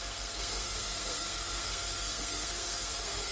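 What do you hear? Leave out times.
Haas Multigrind CB CNC grinding machine grinding a hob cutter: a steady hissing rush of the grinding wheel and coolant spray, with a faint steady whine.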